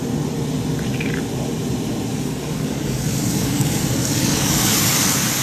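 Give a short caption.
Stir-fry of vegetables and protein sizzling steadily in a hot Finex cast iron skillet.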